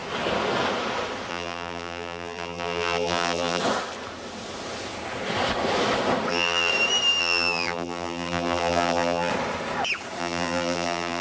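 Small waves washing up the beach and drawing back, the surf swelling and fading every two to three seconds. A brief high-pitched squeal comes about six and a half seconds in.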